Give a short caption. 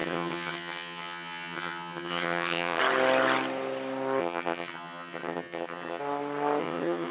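Pitts S-1-11B aerobatic biplane's six-cylinder Lycoming piston engine and propeller during a flying display. The engine note rises and falls again and again as the aircraft climbs, dives and rolls. It flares briefly harsh at several points.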